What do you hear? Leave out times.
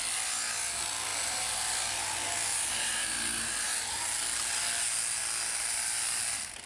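Sheep-shearing handpiece, driven by a jointed shaft from an overhead shearing machine, running steadily as its comb and cutter take the fleece off a sheep.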